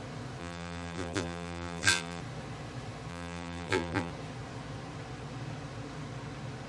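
Cookware clinking over a steady low hum: a ringing metal clink about two seconds in, then a glass pan lid set down on a large frying pan with two quick knocks about four seconds in.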